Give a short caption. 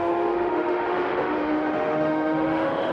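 Endurance race cars, GT cars and Le Mans prototypes, passing at racing speed, several engines overlapping as they rev and shift gears.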